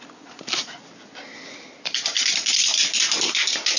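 A small long-haired dog's claws clicking and scuffling on a hardwood floor as it scrambles about close to the microphone. A few clicks come first, then a dense rapid clatter from about two seconds in until just before the end.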